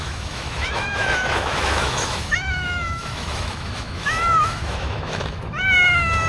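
Black street cat meowing for food: five meows about a second and a half apart, the last one the longest, over a steady low rumble.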